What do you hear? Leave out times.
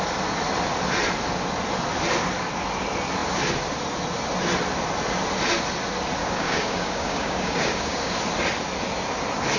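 Bulleid Merchant Navy class three-cylinder steam locomotive 35028 Clan Line starting away with its train.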